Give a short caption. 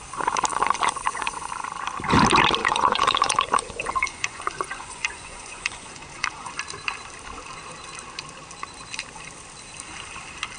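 Underwater scuba breathing.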